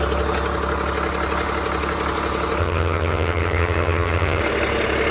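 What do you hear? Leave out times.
Caterpillar C7 inline-six turbodiesel engine running.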